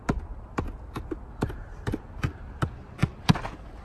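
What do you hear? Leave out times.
A netball repeatedly striking a painted concrete-block wall.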